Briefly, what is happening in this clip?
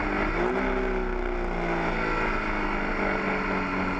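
Triumph Daytona 675's three-cylinder engine at full track pace, heard from on board: the revs climb and fall again and again as the bike accelerates and slows for corners.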